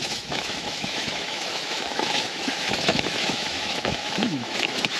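Box blind being dragged over the ground, a steady scraping and rustling with scattered small clicks and knocks.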